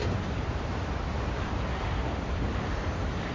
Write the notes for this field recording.
Fishing port side, Windy, Zoom H6 + Rode NT4